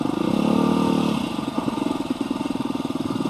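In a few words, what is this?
dirt bike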